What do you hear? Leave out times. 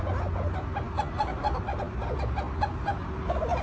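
Cochin bantam chickens clucking and calling, with a rooster crowing.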